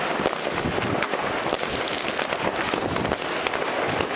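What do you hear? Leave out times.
New Year's Eve fireworks and firecrackers going off all across a city at once: a continuous rattle of overlapping bangs and crackles with no pause.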